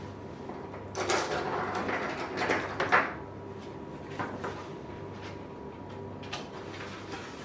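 Close handling noises: a rustle lasting about two seconds, followed by two light clicks or taps a couple of seconds apart.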